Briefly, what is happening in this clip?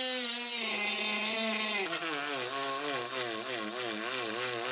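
Die grinder spinning a cartridge sanding roll against the aluminium Corvair engine block, rough-deburring casting flash and sharp edges. A continuous motor whine with a gritty hiss.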